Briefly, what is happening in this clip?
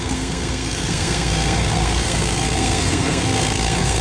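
Cat hydraulic excavator's diesel engine running steadily while it digs dry, clumpy soil.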